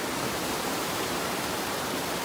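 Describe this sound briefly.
Fast-flowing water rushing through a stone channel.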